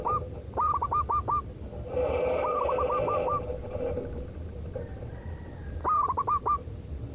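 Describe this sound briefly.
Zebra dove (perkutut) cooing: several phrases of quick, short, curved notes.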